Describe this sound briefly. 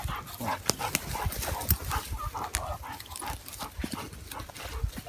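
A tracking dog panting as it works a scent trail on a long lead, with footsteps and brush crunching on dry pine needles throughout.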